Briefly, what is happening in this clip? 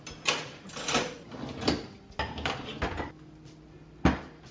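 Ceramic plates and dishes clinking and clattering as they are loaded into a dishwasher's wire rack.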